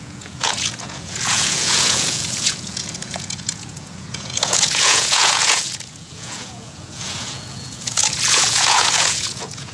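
Muddy water sloshing in a basin as a hand stirs it, then gritty crumbled cement being poured in, in about four hissing pours.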